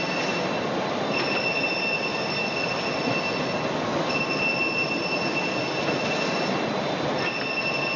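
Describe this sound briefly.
Panel loader and sizing and edge-banding line running.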